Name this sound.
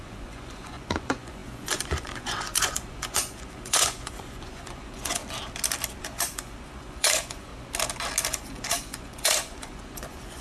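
camera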